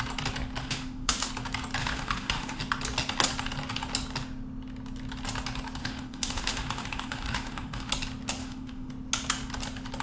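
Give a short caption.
Typing on a computer keyboard: irregular runs of keystroke clicks with short pauses between words and commands, over a steady low hum.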